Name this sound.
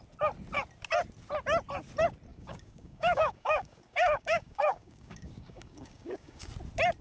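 beagle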